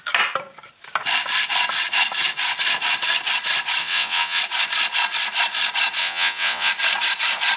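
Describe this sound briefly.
A handsaw cutting through dry wooden poles in fast back-and-forth strokes.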